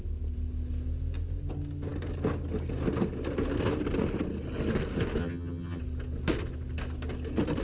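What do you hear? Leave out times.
Garbage truck engine running with a steady hydraulic whine as the cart tipper lifts a full recycling cart.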